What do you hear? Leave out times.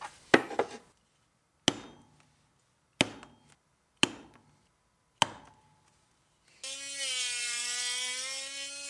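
Hand-sanding the edge of a leather card holder: steady scratchy rubbing in two long passes after some light handling taps.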